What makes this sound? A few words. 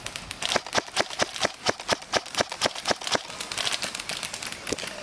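airsoft gun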